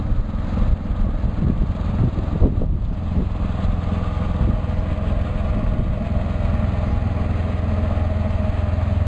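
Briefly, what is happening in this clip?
Small engine of a ride-on miniature road train running steadily as it drives along pulling a passenger carriage.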